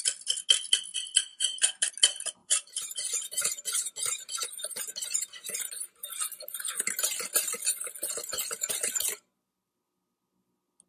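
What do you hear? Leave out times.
Wire whisk beating egg and brown sugar in a glass bowl: rapid clinking of the wires against the glass.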